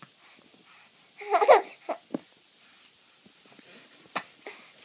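A baby babbling: one short, high-pitched vocal burst about one and a half seconds in, followed by a couple of brief sounds.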